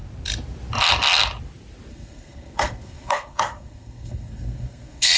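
Three quick fingertip taps on the plywood box, a secret-knock pattern, then near the end the small hobby servo inside whirs briefly as it swings the latch. Two soft rubbing noises come about a second in.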